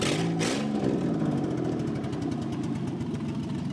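Minivan engine running as the van drives past across a gravel lot. Its pitch rises and falls in the first second, with a brief hiss, then it settles into a steady run.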